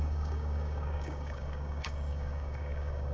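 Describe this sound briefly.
A steady low hum.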